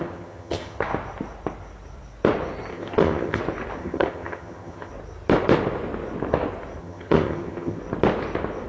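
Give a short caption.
Fireworks and firecrackers going off all around.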